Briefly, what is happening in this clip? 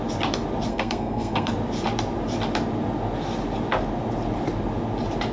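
Magic: The Gathering trading cards being handled: cards slid off a held stack and laid down on a playmat, giving a run of light clicks and taps.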